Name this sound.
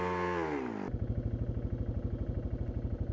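ATV engine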